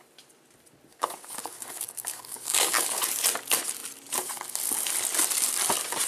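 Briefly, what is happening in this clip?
Plastic shrink wrap being torn and crinkled off a sealed trading-card box, after a few light taps.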